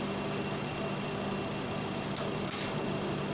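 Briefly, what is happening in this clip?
Steady low room hum.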